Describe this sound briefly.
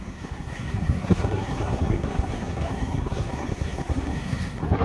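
Wind buffeting the microphone aboard a motorboat under way, over the steady noise of the boat's engine and water rushing past the hull.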